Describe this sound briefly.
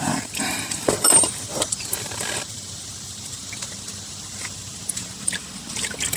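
Ratchet and socket clicking and clinking on the Toyota Prius's plastic cartridge oil filter cap.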